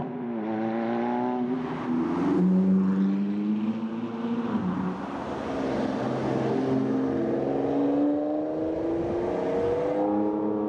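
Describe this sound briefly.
Ferrari supercar engines accelerating hard, one car after another. The pitch climbs steeply through the revs and drops back at each gear change, several times over.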